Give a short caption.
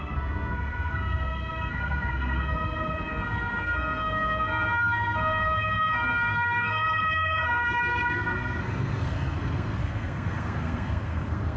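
Two-tone emergency vehicle siren switching back and forth between a high and a low note.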